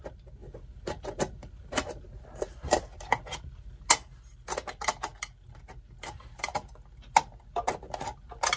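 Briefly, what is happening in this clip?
Irregular light clicks and taps of small metal clock parts being handled, as the rim and glass are worked loose from the front of an old electric clock.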